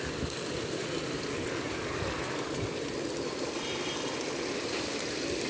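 A large flock of rock pigeons cooing all at once, a steady dense chorus of low coos.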